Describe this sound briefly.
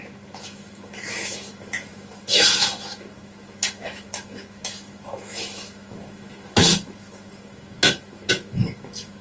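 Metal spoon scraping and clinking on a stainless steel plate while scooping up fried rice: an irregular run of short clicks and scrapes.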